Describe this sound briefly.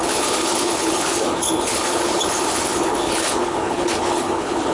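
Scattered small metallic clicks and taps of pliers gripping and bending stainless-steel TIG welding wire, over a steady low hum.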